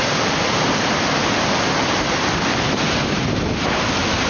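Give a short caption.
Strong wind and heavy rain of a severe storm: a loud, dense, unbroken rush of wind-driven rain.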